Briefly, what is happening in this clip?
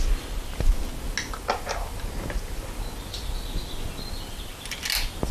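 Irregular clicks, knocks and metallic clinks of a screwdriver and hands working on the plastic shroud of a small Husky portable air compressor as it is taken apart.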